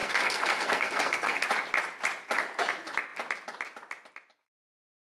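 Audience applauding, the claps thinning and fading before stopping abruptly about four and a half seconds in.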